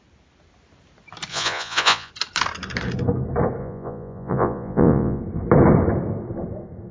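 A plastic GraviTrax marble run in motion. Marbles roll and clatter along the track and the zipline, with a string of sharp knocks, the loudest about six seconds in.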